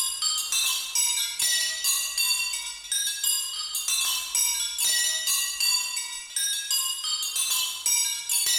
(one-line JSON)
{"title": "Rue Pen ar Bed, Confort-Meilars, France - Chime wheel", "date": "2016-08-10 17:00:00", "description": "This is a recording of chime wheel (\"roue à carillons\" in french), also named \"fortune wheel\" or \"glory wheel\", which used to be a very common percussion instrument in the Middle Ages in Brittany. It is comprised of twelve small bells covering the twelve notes composing an octave.\nThose wheels were primarily used for celebrating baptisms and weddings. This specific wheel can be found in the Notre-Dame-de-Confort church, and is the only known remaining in the Finistère, at the extreme west part of Brittany.", "latitude": "48.05", "longitude": "-4.43", "altitude": "64", "timezone": "Europe/Paris"}